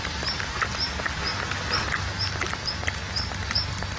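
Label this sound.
outdoor ambience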